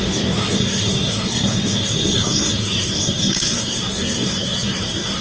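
Steady insect chirring in the background, with one sharp click a little past halfway.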